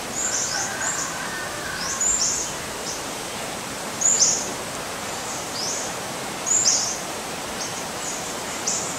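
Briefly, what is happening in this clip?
Afternoon nature ambience: small birds give short, high, downward-sliding chirps again and again.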